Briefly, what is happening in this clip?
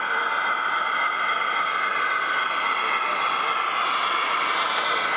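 A model diesel locomotive and its wagons running on an OO-gauge layout, with a faint drifting whine, under the steady chatter of a busy exhibition hall.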